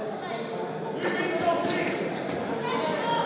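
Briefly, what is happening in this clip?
Shouting from the crowd and corners in a boxing hall.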